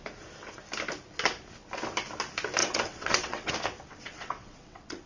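Paper shopping bag crackling and rustling in quick, irregular clicks as a cat inside it paws at a ball and shifts its weight. The crackling thins out after about four and a half seconds.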